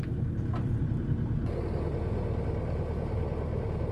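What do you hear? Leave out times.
A heavy vehicle engine idling steadily.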